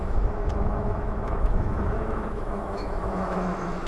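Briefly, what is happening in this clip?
Riding noise from a Lectric e-bike moving along a trail: a steady low rumble with a faint hum and a few light clicks.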